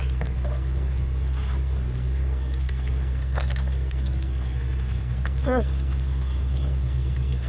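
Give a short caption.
Eating sounds: a steel fork and spoon clinking against a metal wok, with mouth sounds of eating noodles and broth, over a steady low hum.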